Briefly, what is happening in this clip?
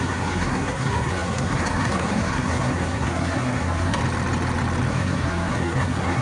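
Cat D6 bulldozer's Caterpillar 3306 six-cylinder diesel engine starting.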